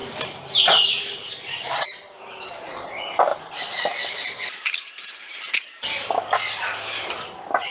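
A flock of pet parrots squawking and screeching, many short shrill calls overlapping, with one loud call about half a second in.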